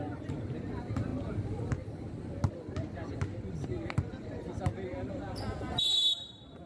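Basketball bouncing on a concrete outdoor court, irregular thuds under faint background chatter, then a short, loud referee's whistle blast about six seconds in.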